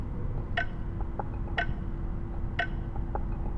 Umeå, Gammliavagen Rothoffsvagen junction, traffic lights
Traffic lights and Gammliahallen PA in background
Umeå, Sweden, 16 May 2011